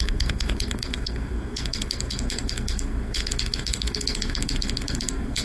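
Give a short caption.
Holy Panda tactile mechanical key switches pressed in quick runs, rapid sharp clacks in several bursts with short pauses between them.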